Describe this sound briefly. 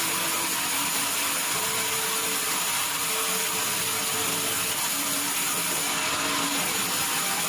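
Band sawmill running, its blade cutting along a pine beam as the carriage feeds it through: a steady, even noise.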